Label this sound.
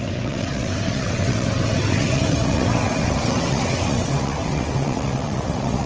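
motor vehicle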